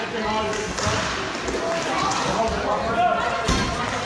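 Inline hockey game in an echoing hall: players' and bench voices calling out over scattered knocks of sticks and puck on the rink floor, with a sharp knock near the end.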